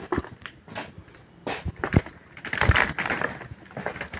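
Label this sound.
rustling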